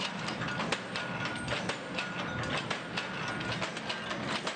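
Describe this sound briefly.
Bar-cutting machine shearing steel bar stock into short bolt blanks: a continuous mechanical clatter of rapid, irregular metal clanks and knocks.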